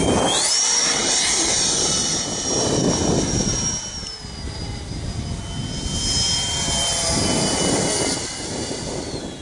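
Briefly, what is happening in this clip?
Whistle-modified 70 mm electric ducted fan of a scratch-built RC Eurofighter jet, giving a high whistling whine in flight.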